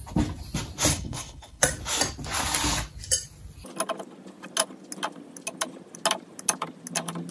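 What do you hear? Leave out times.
Adjustable wrench clicking and clinking on the top cap of a RockShox Duke-C suspension fork as the cap is tightened down: many small, light metal taps in quick, irregular succession.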